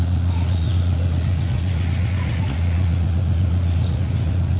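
A motor running at a steady speed, giving a constant low drone that does not change in pitch or level.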